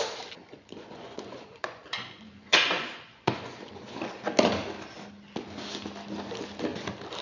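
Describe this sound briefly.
A cardboard parcel being opened by hand: packing tape and cardboard flaps rustling and tearing, and bubble wrap crinkling as the items inside are handled, in irregular bursts with a few sharper rips.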